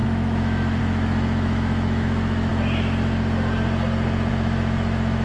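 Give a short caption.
Compact excavator's diesel engine running at a steady speed while it holds a suspended load.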